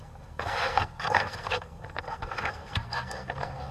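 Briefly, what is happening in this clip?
Close scraping and rustling with scattered clicks as the GoPro camera is handled and moved about.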